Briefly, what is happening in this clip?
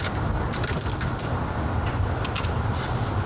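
A fork clicking and scraping at foil-wrapped grilled fish, a scatter of light clicks and crinkles over a steady low rumble.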